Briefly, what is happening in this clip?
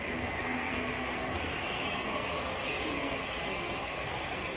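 Electric multiple-unit passenger train pulling away, its running noise on the rails slowly fading as it recedes.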